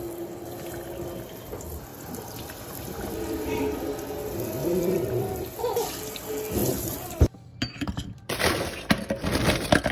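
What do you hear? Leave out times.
Water from a kitchen faucet sprayer running into a stainless steel sink, cutting off and starting again a few times.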